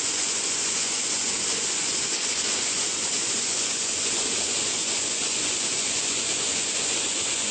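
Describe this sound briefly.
Small waterfall pouring into a shallow pool: a loud, steady rush of falling water.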